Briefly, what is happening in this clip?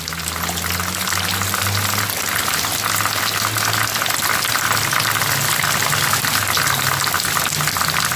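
Water falling steadily onto leaves, soil and a shade net in a dense patter of fine drops.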